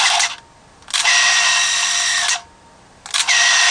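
A 1960s East German camera firing repeatedly, each time a shutter click followed by the whir of its motor winding the film on, about a second and a half per cycle. The shutter, once stuck, now releases every time after being freed with ethanol.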